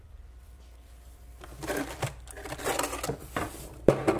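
Plastic bags rustling and crinkling, starting about one and a half seconds in, as rolled cookie-dough logs are put away in a freezer. There is a sharp knock about four seconds in.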